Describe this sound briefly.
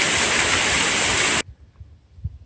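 Small waterfall on a mountain stream, water splashing and rushing in a steady, even hiss.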